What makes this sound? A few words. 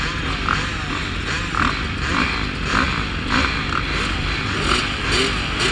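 dirt bike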